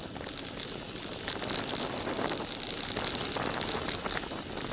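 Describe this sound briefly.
Gravel bike tyres rolling fast over a loose, stony gravel track, a steady crunching rumble with constant small rattles from the bike.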